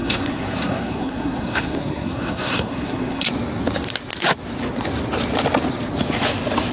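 Cardboard shipping box being torn open by hand: irregular crackling, scraping and short rips of the cardboard, with the loudest tear about four seconds in, over a steady low hum.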